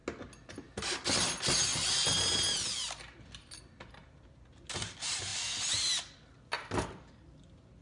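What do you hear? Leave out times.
Cordless drill-driver turning bolts on a scooter wheel hub, running in bursts.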